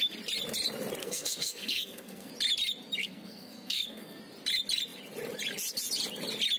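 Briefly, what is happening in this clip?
A flock of budgerigars chattering and chirping in a continuous high-pitched din.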